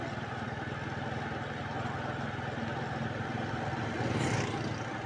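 An engine running steadily, with a brief louder noisy surge about four seconds in.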